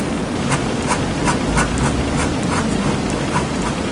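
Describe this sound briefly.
Pen scratching on sketchbook paper in many short, irregular drawing strokes, faint over a steady background hiss.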